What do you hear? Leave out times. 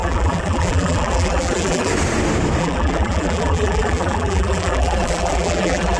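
Highway traffic, trucks and cars, passing at speed close by, each one swelling and fading over a steady low rumble.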